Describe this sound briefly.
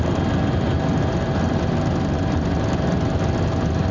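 Helicopter in flight heard from inside the passenger cabin.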